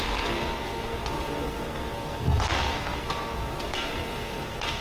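Badminton rackets striking a shuttlecock in a rally: four sharp cracks a second or so apart, the second one with a low thud.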